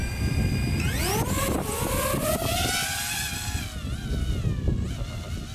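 DJI FPV drone's motors and propellers spinning up to a steady whine, then rising sharply in pitch as it lifts off, the whine wavering up and down and fading as it climbs away. A heavy low rumble runs underneath.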